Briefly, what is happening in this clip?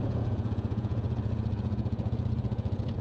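A 2019 Yamaha Kodiak 700 EPS ATV's single-cylinder engine running steadily at low speed, its pitch holding level.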